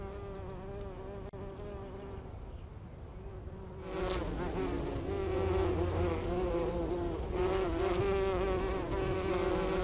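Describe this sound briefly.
Bumblebees buzzing in flight, a droning hum that wavers up and down in pitch.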